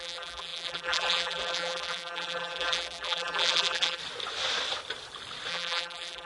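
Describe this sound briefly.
African elephants drinking at a waterhole.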